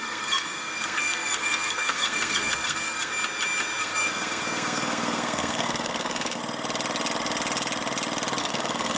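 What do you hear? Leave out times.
Hydraulic forging press running steadily while its flat dies squeeze a glowing pattern-welded steel billet, with a steady machine whine.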